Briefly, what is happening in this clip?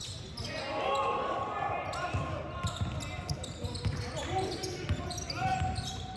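Indoor basketball game in a large sports hall: players calling out to each other on court, with a basketball being dribbled on the hardwood floor.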